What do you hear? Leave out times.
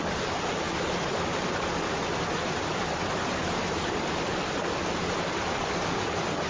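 Decorative fountain's many water jets spraying up and falling back into a shallow pool, a steady splashing rush of water.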